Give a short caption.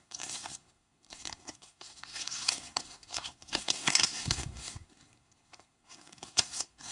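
Handling and unwrapping a Kinder Surprise toy: a few small clicks of the yellow plastic capsule being opened.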